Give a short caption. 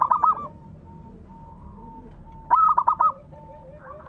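Zebra doves (perkutut) cooing.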